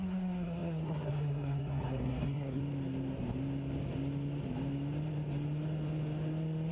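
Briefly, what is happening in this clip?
Dirt-track race car's engine heard from inside the cockpit under racing load.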